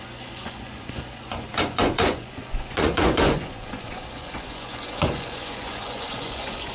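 A spoon knocking and scraping against a cooking pot in two quick runs of strokes, then once more. Under it, hot oil sizzles faintly from the dal's chhonk of garlic and cumin.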